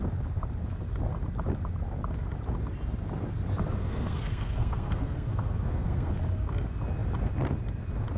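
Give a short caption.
Steady wind noise and rumble on a moving vehicle's action-camera microphone.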